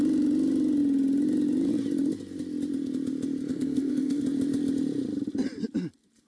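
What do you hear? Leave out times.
Dirt bike engine revving up and down in repeated bursts.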